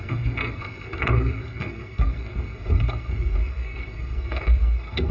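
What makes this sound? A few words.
tools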